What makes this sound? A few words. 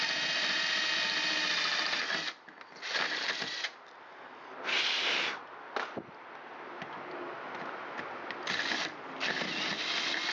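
drill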